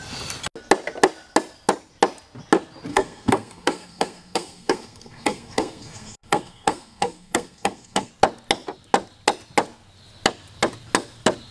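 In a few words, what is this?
chopping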